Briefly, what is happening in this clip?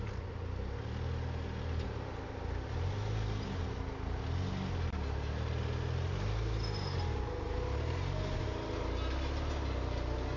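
Off-road 4x4's engine working at low speed, its revs rising and falling repeatedly.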